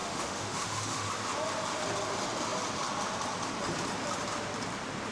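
Indistinct voices of a crowd over a loud, steady rushing background noise.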